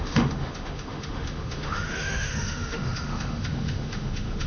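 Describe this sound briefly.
Mechanical timer of an electric countertop oven ticking steadily and rapidly as it counts down a bake, over the low steady hum of the running oven.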